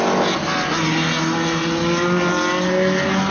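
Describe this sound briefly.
A succession of historic sports-racing cars passing on a wet circuit, each engine rising in pitch under acceleration and dropping through gear changes, with overlapping passes, over a hiss of tyre spray.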